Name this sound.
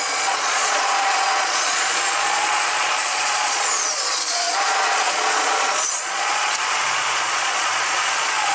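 table saw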